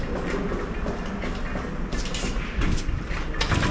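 Electric scooter rattling and knocking as it goes down a flight of concrete steps, with a heavy thump at the end as it reaches the bottom.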